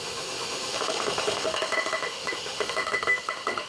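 KitchenAid stand mixer running with its flat beater turning cream cheese frosting and powdered sugar in a stainless steel bowl: a steady motor whine, with rapid rattling and clicking from about half a second in as sugar is added.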